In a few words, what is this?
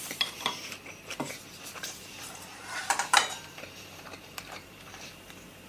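ladle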